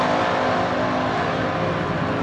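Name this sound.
dragster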